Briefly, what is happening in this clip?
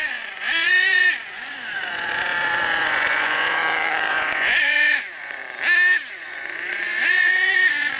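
HPI Savage X monster truck's F4.6 nitro engine, a small two-stroke glow engine, revving up and down over and over as the truck is driven in short bursts of throttle, dropping back briefly between them. The engine is being broken in, kept mostly off wide-open throttle.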